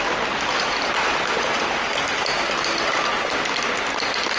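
Labeling machine running: a steady mechanical hiss with many irregular sharp clicks and ticks, which come thickest near the end.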